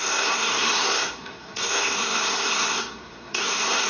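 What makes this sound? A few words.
bench grinder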